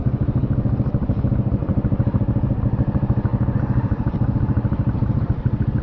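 Single-cylinder motorcycle engine idling steadily at close range, with a fast, even pulse.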